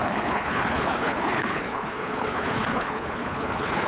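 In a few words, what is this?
locomotive horn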